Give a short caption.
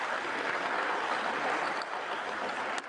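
Rolling noise of a garden-scale model train, heard from a camera riding on it: a steady rattling hiss of wheels on the track, with frequent sharp clicks.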